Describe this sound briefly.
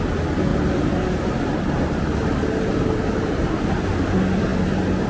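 Glacier-fed mountain river and waterfall rushing, a loud, steady, unbroken water noise.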